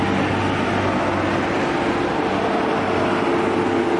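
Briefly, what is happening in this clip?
Mercedes OM642 3.0-litre V6 diesel running steadily at about 2,000 rpm during a forced diesel particulate filter regeneration, with the radiator fans running at full speed.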